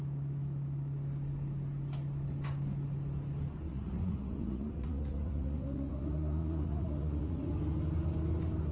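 City bus heard from inside: a steady hum while it stands in traffic, then, a little under four seconds in, its drive pitch rises smoothly as it pulls away and accelerates, levelling off near the end.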